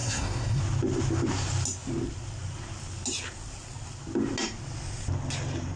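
Metal spoon scraping and clinking against an enamel pan as a panful of kangkong leaves and mushrooms is stirred and tossed. There are several sharp clinks a second or so apart, the loudest about four and a half seconds in, over a faint low hum.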